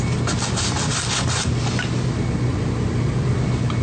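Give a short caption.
Quick back-and-forth scrubbing strokes of a painting tool on a canvas, in two runs.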